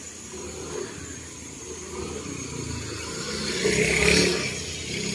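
A small motor scooter passing close by: its engine grows louder as it approaches, is loudest about four seconds in, then fades.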